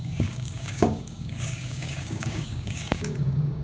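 Hand rubbing and mixing flour in a plastic bowl: soft rustling with a few light knocks, over a steady low hum.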